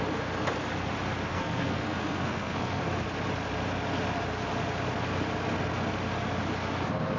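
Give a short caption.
Steady traffic noise from a queue of car engines idling and creeping along, heard through a camcorder microphone, with a faint low hum.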